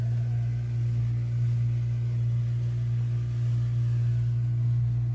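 Speedboat engine running at a steady speed under way, a loud, constant low hum.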